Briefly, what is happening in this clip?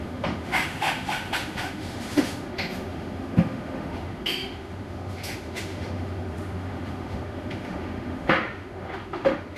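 Wooden spoon stirring, scraping and knocking against a frying pan of tomatoes and garlic, over a steady hiss.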